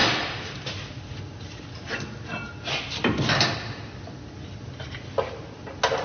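A 1998 Jeep Cherokee front brake caliper, pads still in it, slid off the brake rotor: a sharp metallic scrape and clank with a short ring just after the start, then quieter knocks and clinks as it is handled and hung on a hook inside the fender well.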